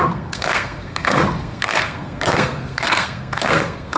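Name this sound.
crowd clapping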